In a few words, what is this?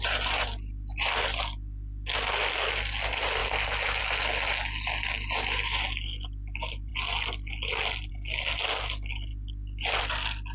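packaging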